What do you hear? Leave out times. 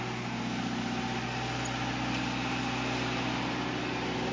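Perkins 4.236 four-cylinder diesel engine of an enclosed 40 kW generator running steadily.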